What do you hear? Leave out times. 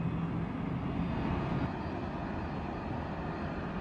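Jet airliner engines at taxi power.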